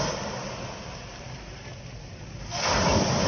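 Small waves breaking and washing up a sand-and-pebble beach: one surge fading away at the start and another breaking about two and a half seconds in.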